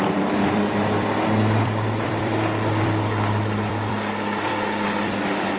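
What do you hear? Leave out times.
A semi truck's diesel engine is running under heavy load as it drags a weight-transfer pulling sled.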